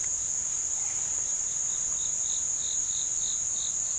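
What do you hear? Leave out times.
A dense chorus of insects: a steady, high-pitched drone at two pitches that never breaks.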